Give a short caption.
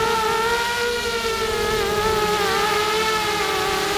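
The brushless motors and propellers of a ZMR250 racing quadcopter whining in flight, the pitch rising and falling continually as the throttle changes.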